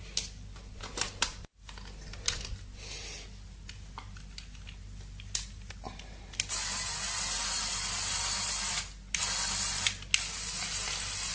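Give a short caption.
Clicks of Lego parts and connectors being handled.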